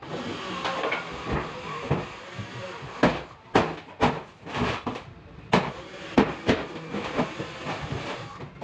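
A run of sharp knocks and clacks on the wooden wardrobe doors, irregular, about one or two a second, over a steady hiss.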